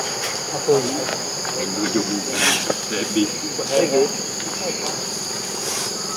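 Steady high-pitched drone of an insect chorus, with faint, short wavering voice-like sounds underneath and a brief noisy burst about two and a half seconds in.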